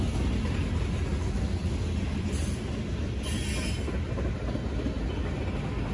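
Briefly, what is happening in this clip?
Freight cars of a long mixed manifest train rolling slowly past: a steady low rumble of steel wheels on rail. Two brief high wheel squeals come late on.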